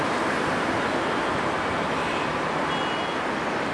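Steady rumble and hiss of an intercity passenger train running away along the track, slowly easing off. Faint brief wheel squeals come about two and three seconds in.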